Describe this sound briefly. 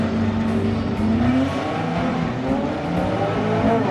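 Volkswagen Beetle drag car accelerating down the drag strip, its engine pitch rising and dropping repeatedly through the gear changes.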